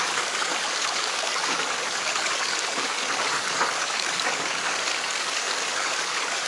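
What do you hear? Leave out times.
Shallow creek running over rocks close by: a steady rush of flowing water.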